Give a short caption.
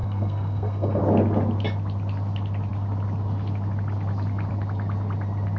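Samosas deep-frying in hot oil.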